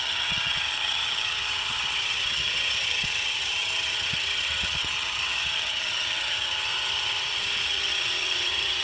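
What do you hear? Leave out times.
SMTmax SL-310 oil-free dental air compressor with twin pump heads, running steadily after being switched on. It makes an even, continuous motor hum with a bright hiss over it.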